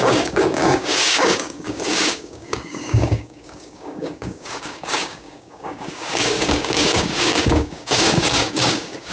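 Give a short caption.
Nylon laptop bags being handled: zippers run in short pulls, fabric rubs and rustles, with light bumps and knocks at irregular intervals.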